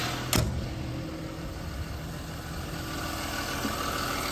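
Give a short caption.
Doosan DX170W-5 wheeled excavator's diesel engine idling steadily with its engine bay open.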